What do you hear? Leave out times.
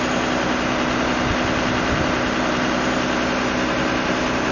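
The truck engine and hydraulic pump powering an HMF 1063 K3 knuckle-boom crane run with a steady hum while the boom folds in. A few sharp clicks come about a quarter and half way through.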